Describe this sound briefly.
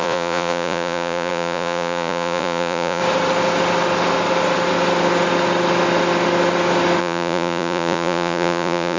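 Hydraulic press running with a steady hum of several tones while its ram crushes a stack of plywood. The wood gives sharp cracks a few times and some brief high squeals.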